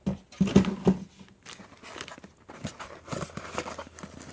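Cardboard packaging handled and pulled open by hand: an inner box sliding and knocking against its outer box, with scattered taps, scrapes and crinkling, loudest about a second in.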